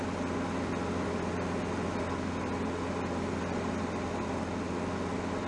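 Diamond DA-40's single piston engine and propeller droning steadily, heard inside the cockpit, with a brief dropout near the end.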